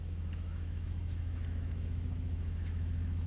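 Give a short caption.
Boat engine running with a steady low hum, growing slowly louder.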